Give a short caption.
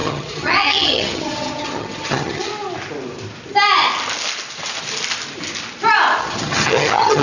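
A classroom of middle-school students talking over one another.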